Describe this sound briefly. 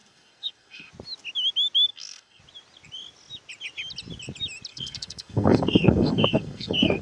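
Small songbirds chirping with many quick whistled notes and a few rapid trills.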